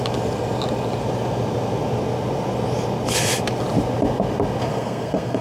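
Kitchen cooking sounds: a steady low hum, a short hiss about three seconds in, then several light knocks and clinks of cookware.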